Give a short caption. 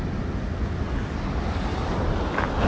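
Steady rush of rain-swollen water pouring over a spillway.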